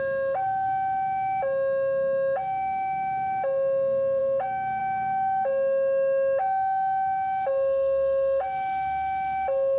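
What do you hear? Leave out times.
Railway level-crossing warning alarm sounding a loud two-tone signal, alternating evenly between a higher and a lower tone, which warns that a train is approaching.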